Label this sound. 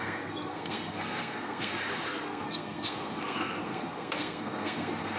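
chick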